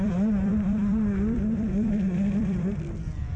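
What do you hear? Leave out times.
Two-stroke motocross bike engine held at high revs under throttle, its note wavering as the bike bounces over the dirt.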